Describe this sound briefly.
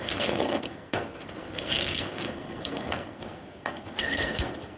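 Kitchen knife slicing a shallot held in the hand, thin slices cut off one after another: a series of faint, crisp cuts at uneven intervals.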